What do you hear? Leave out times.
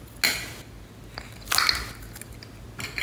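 Green slime being pulled out of a plastic egg container and stretched by hand, giving short sticky crackling and tearing sounds.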